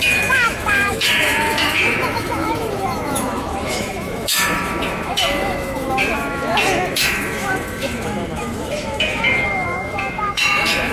Castello, Venezia, Italie - Arsenale
Sound Installation at the Biennale Arsenale, Zoom H6